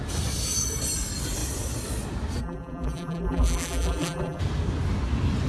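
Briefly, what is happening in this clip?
Double-stack container train's well cars rolling past: a steady rumble of steel wheels on rail, with clicks over the rail joints and a few brief high-pitched wheel squeals.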